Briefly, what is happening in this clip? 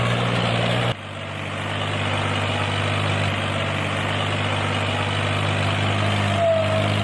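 Tractor engine running steadily.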